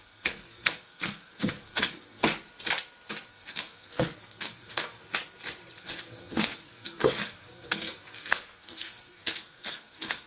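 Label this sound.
foam carving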